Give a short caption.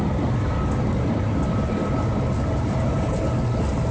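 Cabin noise of the Shanghai Transrapid maglev train running at about 300 km/h: a loud, steady low rumble and rush of air, with a faint steady whine above it.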